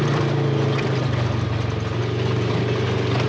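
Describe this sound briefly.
Polaris RZR side-by-side's engine running steadily under way, heard from the cab, with tyre and gravel noise beneath it.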